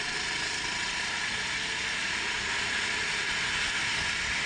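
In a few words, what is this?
kart engine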